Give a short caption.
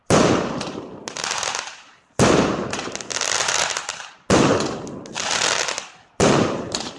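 Aerial fireworks going off.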